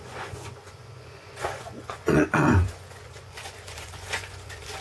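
A man clearing his throat: two short, rough bursts a little past the middle. Around them, light crinkling and ticking of clear plastic parts being handled.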